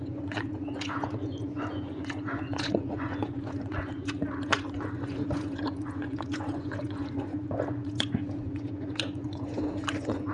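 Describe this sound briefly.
Close-up mouth sounds of a person chewing and biting mutton curry and rice eaten by hand, with many short clicks and crunches. A steady low hum runs beneath.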